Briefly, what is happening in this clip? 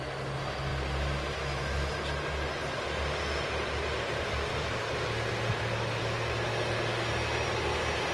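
KiHa 47 diesel railcar pulling away under power.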